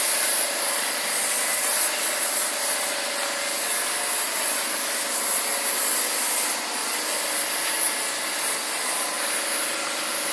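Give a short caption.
Airbrush spraying white paint: a steady hiss of air and paint that swells and eases in uneven passes as the trigger is worked.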